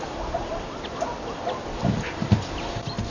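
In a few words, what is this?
footsteps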